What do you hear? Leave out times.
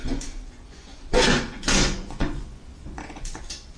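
Irregular metallic clanks, knocks and scrapes of a Broan 655 bathroom heater/fan unit's sheet-metal box being handled, hooked onto its mounting tabs and pushed up into its ceiling housing, with a few louder knocks among quieter rattling.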